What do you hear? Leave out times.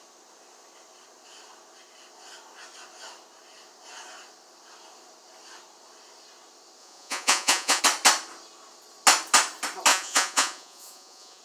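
A cooking utensil rapped quickly against a pot on the stove.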